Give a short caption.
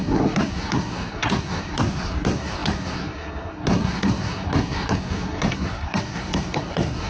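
Daytime aerial fireworks.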